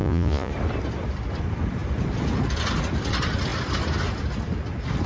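Metal clattering and knocking over a steady low rumble, with a few sharper knocks about two and a half to three and a half seconds in.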